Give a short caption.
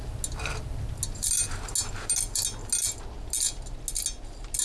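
Light metallic clinking and jingling, many small separate clinks, over a low steady rumble.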